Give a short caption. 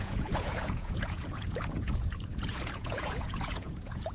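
Water splashing and lapping against a kayak's hull at sea, in irregular slaps, over a steady rumble of wind on the microphone.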